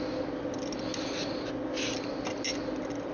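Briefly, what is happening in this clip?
A carrot being peeled with a metal vegetable peeler.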